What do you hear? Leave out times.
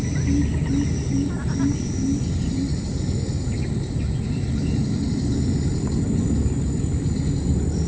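Outdoor ambience: a steady low rumble.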